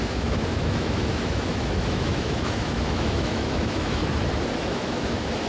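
Steady wind on the microphone over the wash of waves, an even noise without distinct events.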